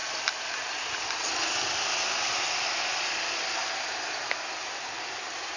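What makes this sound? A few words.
ambient noise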